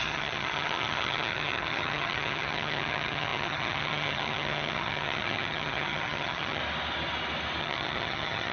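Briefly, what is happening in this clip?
Massey Ferguson 385 diesel tractor engines running steadily, with a rapid, even low throb.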